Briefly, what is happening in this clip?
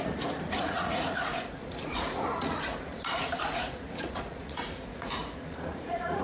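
A steel ladle stirs and scrapes a thick corn and capsicum masala in a stainless steel pot on the stove.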